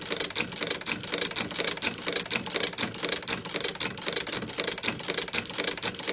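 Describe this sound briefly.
Unrestored Singer 29K-71 leather-patcher sewing machine stitching at a steady pace, a fast run of mechanical clacks.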